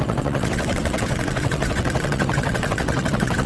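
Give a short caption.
Battery-operated plastic toy helicopter running, its motor spinning the rotor with a steady, fast rattle and hum.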